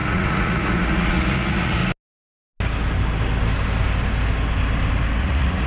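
Laden truck's diesel engine running with road noise, heard from inside the cab. A short dead gap about two seconds in breaks it, then the engine and road noise go on steadily at road speed.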